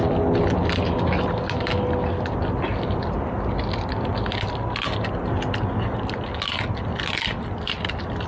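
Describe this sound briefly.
A Doberman chewing a raw squirrel, with irregular sharp crunches as it bites through it.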